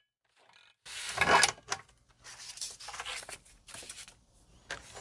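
Guillotine paper trimmer cutting a sheet of stationery paper: one loud cut about a second in, followed by quieter sliding and handling of the paper with a few light clicks.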